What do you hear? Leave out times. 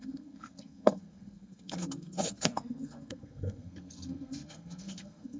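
Hand work on small graphite brushes for an angle grinder.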